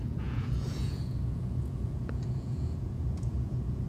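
Steady low room rumble, with a faint click about two seconds in and another near the end.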